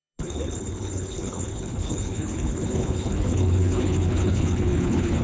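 Crickets trilling in a steady high tone over a low rumble that grows louder about three and a half seconds in.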